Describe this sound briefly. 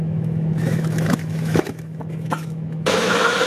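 Magic Bullet blender blending a fruit smoothie.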